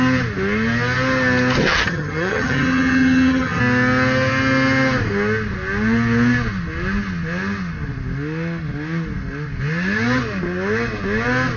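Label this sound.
snowmobile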